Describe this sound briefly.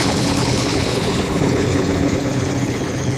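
Whirlpool top-loading washing machine spinning hard while badly unbalanced, its cabinet rattling and knocking rapidly against the tile floor as the machine shakes and walks.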